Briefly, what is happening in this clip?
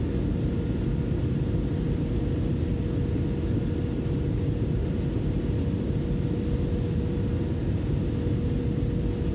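Jet airliner cabin noise in flight on approach: a steady rumble of engines and airflow.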